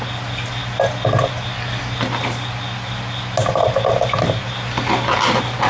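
Carrot slices dropped by hand into an oiled nonstick wok: a few soft taps about a second in, then a short run of clattering taps around three and a half to four and a half seconds in, over a low steady hum.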